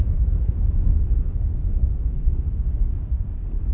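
Wind buffeting the microphone: a gusty low rumble that swells and dips.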